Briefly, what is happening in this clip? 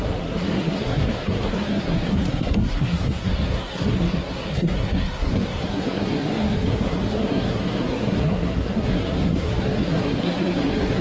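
Wind buffeting an action camera's microphone: a low, steady rumble with irregular louder gusts.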